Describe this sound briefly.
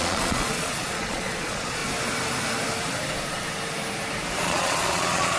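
A 2007 Hoover WindTunnel Twin Chamber bagless upright vacuum with a Maytag motor running steadily with a constant hum. Its rushing sound swells and eases as it is pushed back and forth over a rug.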